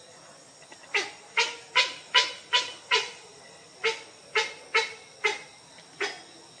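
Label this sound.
heron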